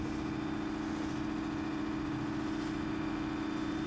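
A small passenger boat's engine running steadily while under way: a loud, constant hum with a few steady low tones.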